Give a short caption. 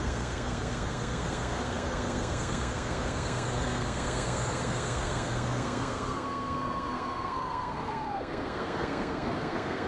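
Wind rushing over an FX-79 flying wing's onboard camera, with the whine of its electric motor and pusher propeller.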